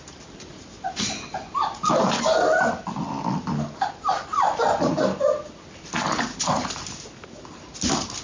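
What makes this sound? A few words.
puppy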